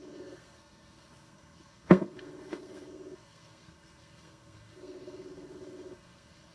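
Facebook Messenger outgoing-call ringing tone, heard over the phone's speaker: a low, pulsing tone about a second long that repeats every two to three seconds while the call goes unanswered. A sharp, loud click comes about two seconds in.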